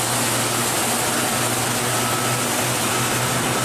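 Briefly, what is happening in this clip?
Wood-Mizer LT50 band sawmill running on its electric motor with a steady hum.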